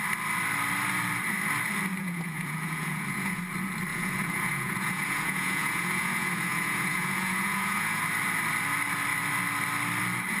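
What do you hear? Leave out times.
A dirt-track race car's engine, heard from on board and loud throughout. Its pitch falls and climbs again several times as the driver lifts for the turns and gets back on the throttle out of them.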